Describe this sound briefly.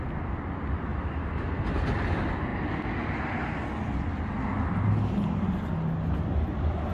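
Steady motor-vehicle noise: a continuous low rumble with road hiss, as from a car driving.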